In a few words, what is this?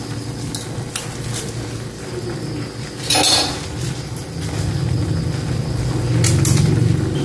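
boiling pot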